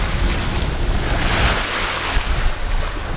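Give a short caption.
Water rushing along the hull of an aluminium Beason 40 sailboat under sail through choppy seas, swelling and easing in surges, with wind buffeting the microphone in a steady low rumble.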